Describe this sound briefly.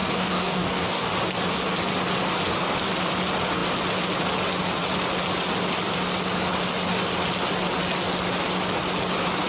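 Steady rain falling without a break, with a constant low tone held underneath it: a frequency tone laid under the rain for headphone listening.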